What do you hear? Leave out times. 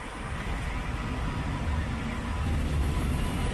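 Low road and traffic rumble around a moving car, picked up by a camera mounted outside the car, growing louder.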